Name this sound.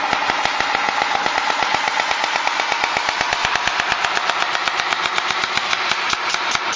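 knife chopping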